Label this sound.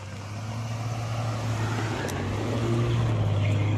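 SUV engine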